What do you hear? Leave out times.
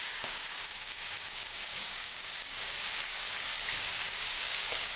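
Chicken pieces shallow-frying in oil in a wok: a steady sizzle.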